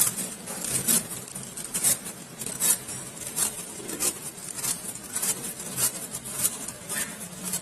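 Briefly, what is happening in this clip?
Twisted cotton threading thread snicking against the upper lip as it is worked back and forth, catching and plucking out the hairs.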